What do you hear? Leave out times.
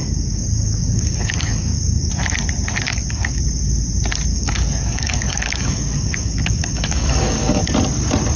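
Steady high-pitched drone of insects in the creekside woods, with scattered small clicks and knocks throughout.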